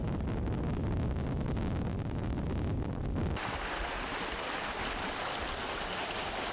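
Boat moving fast on a river: wind buffets the microphone over rushing water, and from about halfway the hissing splash of the wake thrown up along the hull takes over. The sound cuts off abruptly just before the end.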